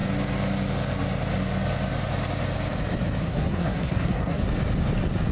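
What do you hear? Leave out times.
John Deere Z235 zero-turn mower's 20-horsepower engine running steadily, with its 42-inch deck blades engaged and cutting grass.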